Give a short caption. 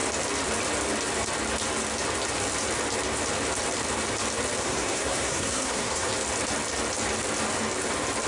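Shower running steadily: an unbroken hiss of falling water with a fine spatter of droplets.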